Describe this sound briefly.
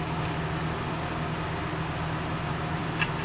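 A steady low machine hum, with a few light metallic clicks and clinks.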